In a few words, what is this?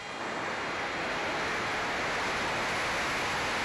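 model airplane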